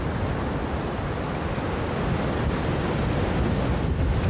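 Large surf waves breaking, a steady rushing noise with no distinct crashes.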